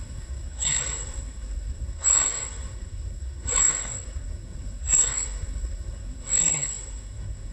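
Soft, airy, breath-like puffs from a contemporary chamber ensemble, repeating about every second and a half like slow breathing, with nothing else sounding between them.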